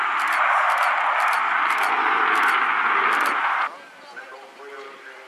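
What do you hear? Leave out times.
Jet noise from a Sukhoi Su-27UB's twin AL-31F turbofan engines during takeoff and low flight.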